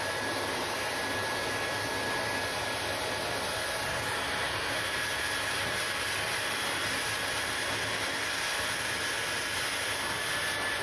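Handheld hair dryer running steadily, a rush of blown air with a faint steady whine from its motor, growing slightly louder about halfway through.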